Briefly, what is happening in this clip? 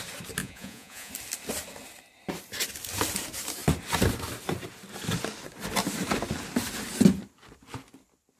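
Cardboard shipping box being opened by hand: packing tape tearing and cardboard flaps crinkling and rustling in bursts.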